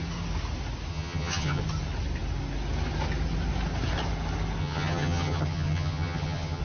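Suzuki Jimny engine running steadily at low revs as the vehicle crawls down a rough track. A sharp knock about one and a half seconds in, with a few fainter clicks later on.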